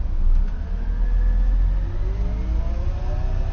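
Orion VII CNG city bus engine running with a low rumble, then pulling away: from about two seconds in, a whine rises in pitch as it accelerates, with a thin high-pitched tone over it.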